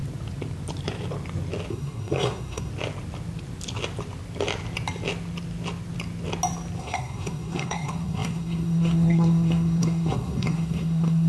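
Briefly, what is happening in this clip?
Close chewing of cooked broccoli: many small, quiet crunches and mouth clicks.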